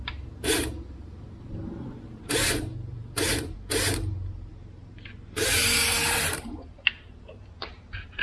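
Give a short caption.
Electric fuel pump of a 1984 BMW 733i humming as it runs on a jumper wire.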